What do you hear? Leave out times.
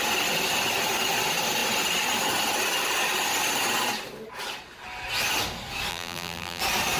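WPL D12 RC kei truck's small electric motor and drivetrain whining as it drives and drifts on a hardwood floor, its tyres scrubbing on the wood.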